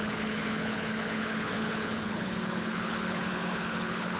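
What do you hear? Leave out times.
1997 Ford pickup truck's engine running hard under load, pulling a sled in first gear of high range. The engine note holds steady.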